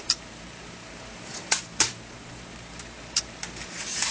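Amiga 2000 computer rebooting: a handful of sharp mechanical clicks, some in close pairs, with a short rise of hiss near the end.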